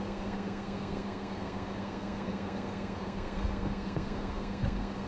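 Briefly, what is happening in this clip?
Steady low hum over a hiss of room noise.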